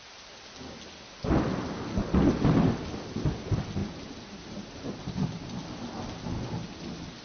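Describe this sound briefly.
Thunderstorm.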